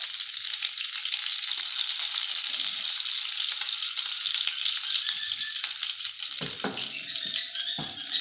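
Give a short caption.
Egg-coated potato patties (aloo tikki) shallow-frying in hot oil in a frying pan.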